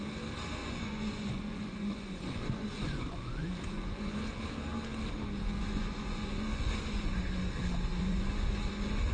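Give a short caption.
Sea-Doo jet ski engine running at speed, its pitch rising and falling as the throttle is worked, over rushing water and wind.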